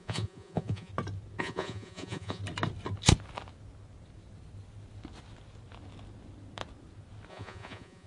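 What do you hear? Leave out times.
Objects being handled.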